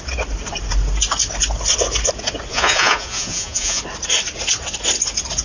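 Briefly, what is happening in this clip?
Close-up eating sounds: irregular crisp crunches and mouth clicks from chewing raw vegetables dipped in bagoong, with rustling as a lettuce leaf is handled.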